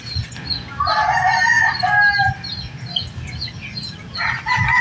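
A rooster crowing faintly, twice: one long crow about a second in, and another starting near the end.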